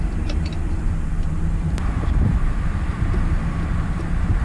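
Pickup truck engine idling with a steady low hum, with a few faint clicks over it.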